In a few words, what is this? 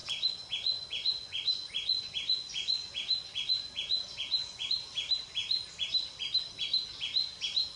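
bird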